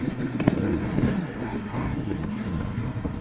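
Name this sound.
motorcycle engine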